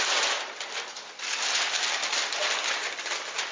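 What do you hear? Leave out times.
Cardboard box and brown packing paper rustling and crinkling in long stretches as parts are dug out and unwrapped, with sharp light knocks of metal kit pieces being handled.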